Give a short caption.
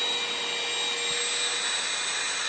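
Shark CH963AMZ cordless handheld vacuum running steadily, a high motor whine over rushing suction air.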